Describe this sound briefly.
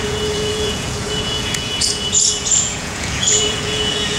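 Outdoor ambience of birds chirping, with short high calls scattered throughout, over a steady background hum with some held tones.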